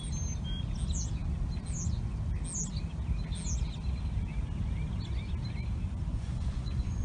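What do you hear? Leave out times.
Outdoor spring ambience: several songbirds chirping and calling.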